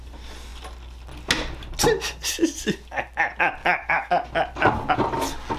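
A man's voice in loud, rapidly repeated outbursts, about three to four a second, from about a second in until about four and a half seconds in, then fading.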